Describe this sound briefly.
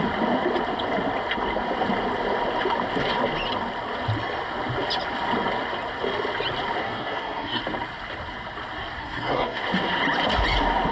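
Pool water heard underwater during an underwater rugby game: a steady muffled rush and bubbling with a faint steady hum, and scattered clicks and knocks from the players.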